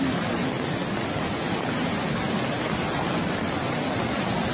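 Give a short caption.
Muddy flash-flood torrent rushing past in a steady, dense wash of churning water noise.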